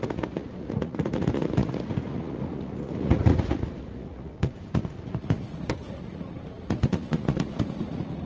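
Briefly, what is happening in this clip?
Aerial firework shells bursting one after another in a continuous barrage: a dense, irregular run of bangs with crackling between them.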